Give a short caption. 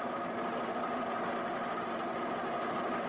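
Giddings & Lewis horizontal mill taking a milling cut across the bottom of a cast-iron shaper body: a steady machine drone with a constant knocking from the interrupted cut of the cutter.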